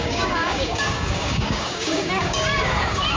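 Children's voices: several kids talking and calling out in high voices.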